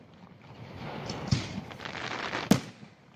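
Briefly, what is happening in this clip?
Aerial fireworks shells bursting.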